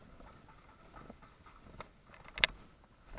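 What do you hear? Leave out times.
Footsteps rustling through dry fallen leaves, with a few sharp clicks or snaps.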